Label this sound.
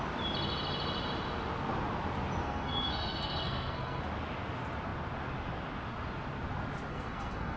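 ambient noise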